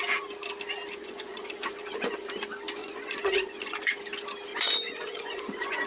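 Irregular metal clicks and clinks from a steel TV wall-mount bracket being fitted and fastened by hand, the loudest a short ringing clink about five seconds in, over a steady low hum.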